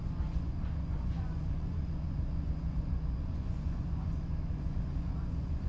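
Bus engine idling, heard from inside the bus: a steady low rumble with one constant hum.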